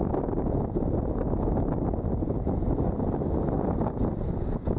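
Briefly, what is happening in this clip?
Strong wind buffeting the microphone over rough surf breaking and washing up the shore, a steady dense rumble with no let-up.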